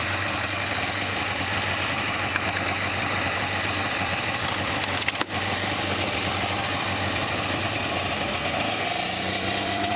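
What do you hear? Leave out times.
Polaris snowmobile engine idling steadily, running after its first start of the season.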